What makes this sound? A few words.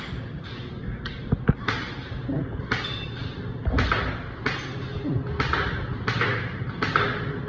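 air gun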